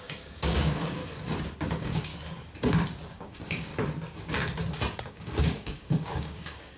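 Utility knife slicing through packing tape on a cardboard box in a series of scraping strokes, with knocks of the box and cardboard flaps being pulled open.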